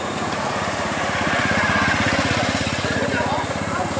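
A small motorbike engine passing along the street, its rapid firing pulses growing louder to a peak about two seconds in, then fading.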